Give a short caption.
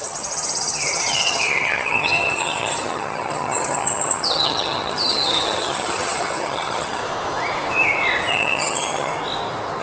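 Nature ambience of birds chirping: scattered groups of short, falling chirps over a steady background hiss.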